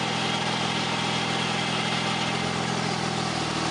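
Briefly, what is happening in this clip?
Porsche 911 Turbo's flat-six engine idling steadily.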